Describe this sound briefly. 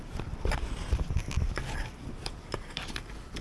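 Digging in earth with hand tools: irregular strikes into the soil mixed with scraping.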